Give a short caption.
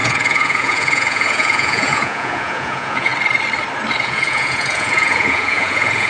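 A wood lathe spinning a baluster blank while a wide flat chisel scrapes along it, giving a steady high-pitched scraping whine over the hiss of cutting.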